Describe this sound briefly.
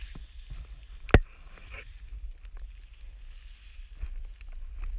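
Skis cutting through powder snow.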